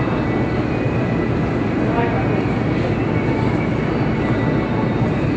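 Steady low rumble of indoor-arena background noise with faint voices murmuring under it, in a large metal-walled building.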